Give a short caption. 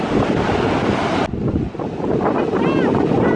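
Ocean surf breaking and washing up on a sandy beach, with wind buffeting the microphone.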